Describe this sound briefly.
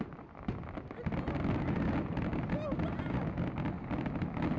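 Fireworks display: a dense barrage of aerial shells bursting and crackling.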